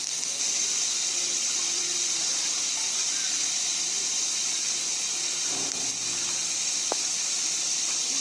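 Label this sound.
hiss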